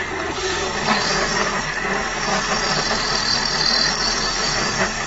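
Small lathe running with a brass clock mainspring barrel spinning in the chuck while a cutting tool faces the peened brass bushing plug flush with the barrel. A steady running sound with a thin whine.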